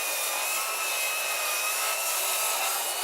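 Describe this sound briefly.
Cordless circular saw with a carbide-tipped blade running and cutting along the ends of weathered pallet boards, a steady whining buzz that wavers slightly as the blade loads in the wood.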